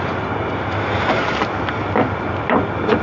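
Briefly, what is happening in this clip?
Small parts of a portable espresso maker clicking and tapping as they are handled and set down on a tailgate.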